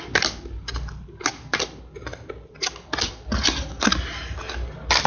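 A stack of football trading cards being flipped through by hand, with sharp, irregular clicks and snaps as each card is slid off the stack, about a dozen in all.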